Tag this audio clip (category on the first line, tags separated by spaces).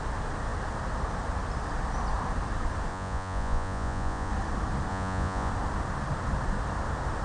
Soundscapes > Nature
nature raspberry-pi soundscape